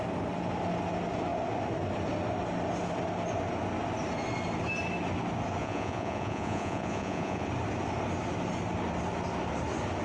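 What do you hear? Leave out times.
MTR M-Train electric multiple unit running between stations.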